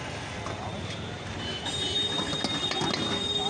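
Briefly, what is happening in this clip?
Metal ladle scraping and clanking against a large wok as rice is stirred and tossed.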